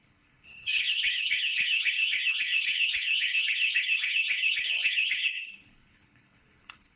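Siren of an armed home alarm system going off, set off by a door contact sensor being opened: a loud warbling tone repeating about three to four times a second. It starts about half a second in and cuts off some five seconds later.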